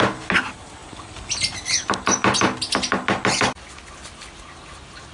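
Cleaver chopping rapidly through mashed purple yam onto a cutting board, about six or seven knocks half a second in two runs, as the yam is minced into a soft, sticky paste. The chopping stops suddenly about three and a half seconds in.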